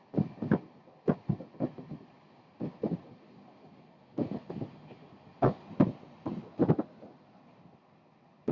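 Passenger train coach running at about 125 km/h, with irregular heavy knocks and thumps from the wheels over the track, some in quick pairs, over a low steady rumble.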